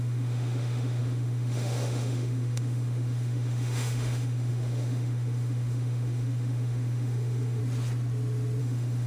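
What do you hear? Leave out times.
A steady low hum with a few faint soft rustles; no bell rings.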